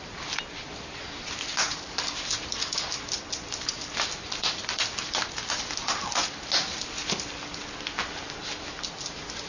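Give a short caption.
Small dogs' feet, one pair in rubber-soled dog shoes, tapping and scuffing on a hard floor.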